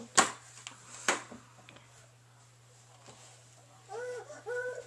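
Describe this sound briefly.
A few sharp knocks from a plastic toy bin and toys being bumped as a toddler clambers over it.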